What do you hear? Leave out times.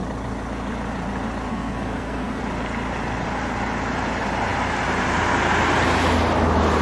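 A vehicle engine idling steadily, while other vehicles pass by on the road.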